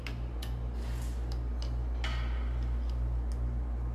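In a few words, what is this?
hand tool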